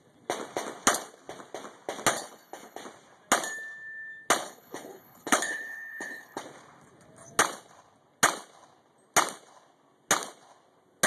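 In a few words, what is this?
pistol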